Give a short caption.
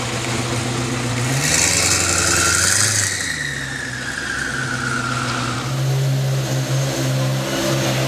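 Koenigsegg V8 supercar engines running: a steady idle.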